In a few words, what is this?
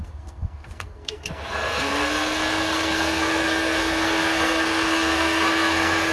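heat gun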